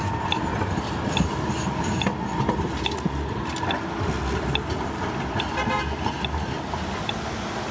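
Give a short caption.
Trams and road traffic running through city streets.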